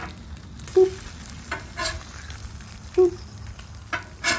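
Eggs and pancake batter sizzling steadily on a hot steel flat-top griddle, with a metal spatula scraping and clicking against the griddle about six times as the eggs are flipped.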